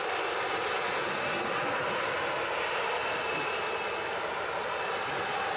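The twin CFM56-7B turbofan engines of a Boeing 737-800 running steadily, an even jet roar with a faint high whine.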